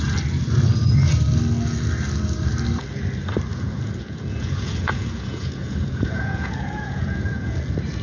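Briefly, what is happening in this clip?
A small metal spoon stirring chicken pieces in a miniature aluminium kadai, with a light frying sizzle and now and then a sharp clink of the spoon against the pan.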